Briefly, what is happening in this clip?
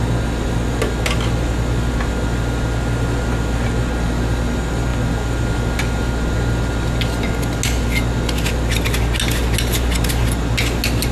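Metal ice cream spades clinking and scraping on a frozen granite slab as ice cream is chopped and folded with berry mix-ins.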